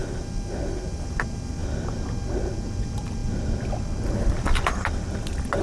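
Seawater lapping and gurgling among shoreline rocks. A sharp click comes about a second in, and a quick run of sharper clicks and knocks comes near the end.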